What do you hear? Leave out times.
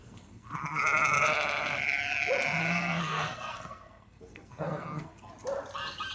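Farm animals bleating: several wavering calls.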